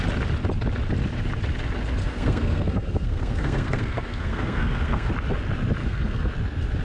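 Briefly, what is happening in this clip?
A mountain bike descending a dirt trail: steady wind rushing over the action camera's microphone, with tyre roll and the bike rattling over the rough ground.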